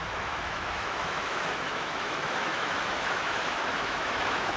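Bicycle wheels ploughing through knee-deep floodwater on a flooded road: a steady splashing wash of water that grows a little louder near the end.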